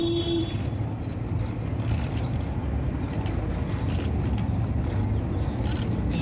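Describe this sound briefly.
Steady road-traffic rumble.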